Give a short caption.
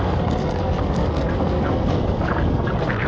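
Wind buffeting the microphone, a loud, steady rushing noise with faint short higher sounds scattered over it.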